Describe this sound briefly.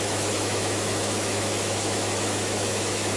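Steady drone of a WC-130J Hercules's four turboprop engines heard from inside the cabin.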